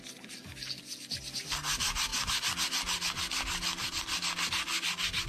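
Sandpaper rubbed back and forth by hand over the gasket face of an air-cooled engine's finned cylinder head, cleaning the mating surface. It is light at first, then from about one and a half seconds in it turns into quick, regular strokes.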